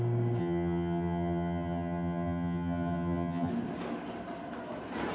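KONE hydraulic elevator's pump motor humming steadily as the car rises. The hum stops about three and a half seconds in as the car levels at the floor, and the car doors slide open near the end.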